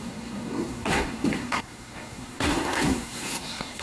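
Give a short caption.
Cardboard box thumping and scraping as cats jump into it and scramble about inside.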